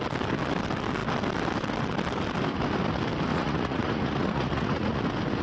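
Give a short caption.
A deep rumble.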